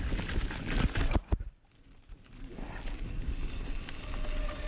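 Mountain bike running fast down a rocky, leaf-strewn dirt trail: tyres rumbling and crunching over stones, with rattling clatter from the bike. Just under one and a half seconds in there is a sharp clack, then the noise drops away for about a second before the rumble builds again.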